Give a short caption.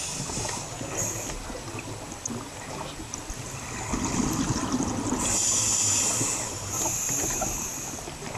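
A scuba diver's regulator breathing and exhaled bubbles, picked up underwater by the camera's microphone.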